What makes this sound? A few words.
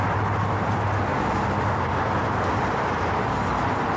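traffic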